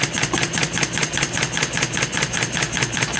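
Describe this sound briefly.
A couple of light clicks.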